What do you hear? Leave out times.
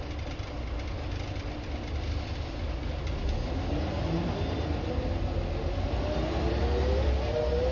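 Scania bus's diesel engine running with a heavy low rumble.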